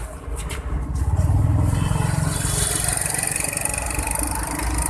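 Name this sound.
fishing reel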